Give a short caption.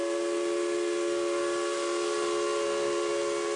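Tweetsie Railroad steam locomotive No. 190 working.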